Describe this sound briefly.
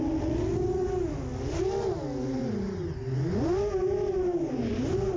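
Brushless motors and propellers of an ImpulseRC Alien 6-inch FPV racing quadcopter, heard from its onboard camera.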